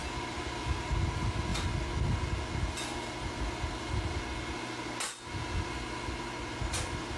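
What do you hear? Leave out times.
Electric-hydraulic exhaust pipe bender running.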